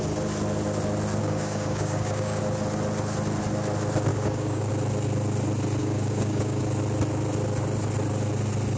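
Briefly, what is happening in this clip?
Airboat engine driving its large air propeller, running loud and steady at an even pitch while the boat cruises across the water.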